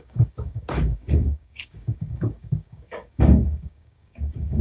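Kittens chasing and wrestling: a string of irregular soft thumps and bumps as paws and bodies hit the floor and play furniture, the loudest a little past three seconds in.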